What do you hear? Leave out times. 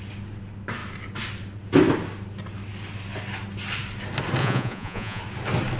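A metal fork stirring and scraping through carrot cake batter (flour, grated carrot and eggs) in a glass mixing bowl, in irregular scrapes.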